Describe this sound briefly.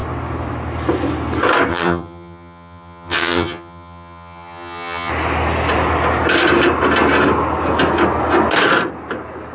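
Cargo tie-down straps being wound up by hand.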